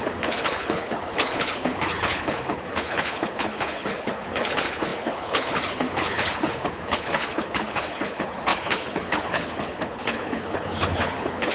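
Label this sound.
train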